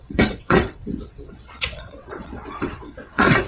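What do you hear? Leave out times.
Close-up eating sounds of a rice meal eaten by hand: a few short, sharp bursts of chewing and mouth noise and fingers working rice on a steel plate.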